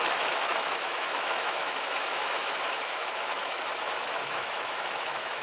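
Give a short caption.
Heavy, torrential rain hammering on a car's roof and windscreen, heard from inside the car as a dense, steady hiss.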